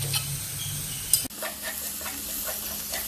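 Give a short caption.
Chopped onions frying in oil in a nonstick pan, sizzling steadily while a spatula stirs them with scraping and tapping against the pan.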